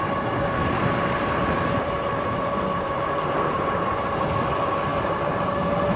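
P-51 electric bike riding at a steady speed: a constant motor whine over a steady rush of wind and tyre noise.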